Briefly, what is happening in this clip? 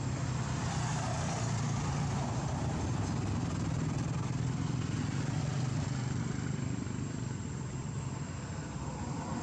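Motor vehicle engine running nearby.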